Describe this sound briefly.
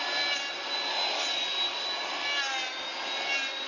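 Makita 1002BA curved base electric planer running at full speed with a steady high whine.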